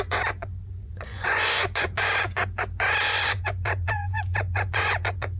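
Agitated hamster vocalizing: harsh, hissy squawks in bursts, the longest running for over a second near the middle, then a short high squeak about four seconds in. The hamster is showing annoyance.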